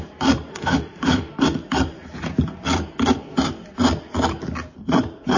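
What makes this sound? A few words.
hand file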